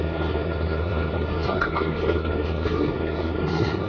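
Steady low mechanical hum with a constant droning tone inside a motorhome, from machinery running on board.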